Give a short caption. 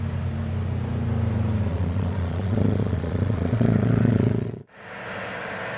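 Heavy truck engines running as trucks climb a steep, winding hill road, with a vehicle horn sounding.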